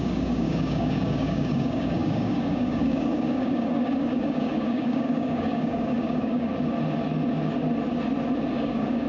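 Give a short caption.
Osaka Metro 70 series linear-motor subway car running at speed through a tunnel, heard from inside a motor car: a loud, steady running noise of wheels on rail and motor.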